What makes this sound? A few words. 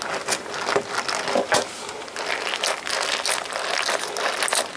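stress ball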